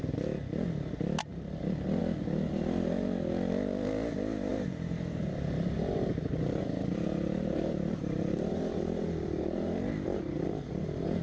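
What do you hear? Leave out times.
Enduro dirt-bike engine revving up and down constantly as the bike is raced along a dirt trail, heard close up from the rider's own bike.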